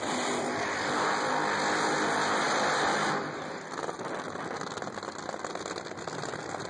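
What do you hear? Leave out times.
Nitro Funny Car engines (supercharged, nitromethane-burning V8s) running at the starting line: two loud bursts of hard revving.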